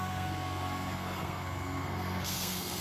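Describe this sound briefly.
Class 158 diesel multiple unit moving through the station, its underfloor diesel engines running with a steady whine above them.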